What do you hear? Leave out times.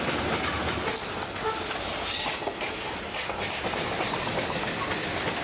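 A freight train passing close by.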